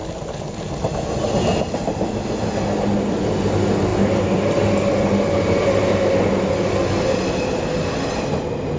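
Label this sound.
train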